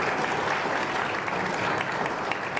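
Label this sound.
applause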